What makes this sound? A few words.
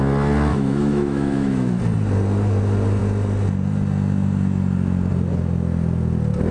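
motorcycle engine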